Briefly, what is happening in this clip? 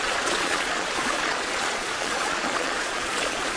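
Small waves lapping against a rocky lakeshore, a steady watery wash.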